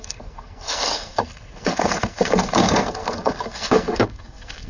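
A plastic cooler lid is opened and a plastic bag of ice rustles against it, with a run of knocks and clatters; the loudest come about four seconds in.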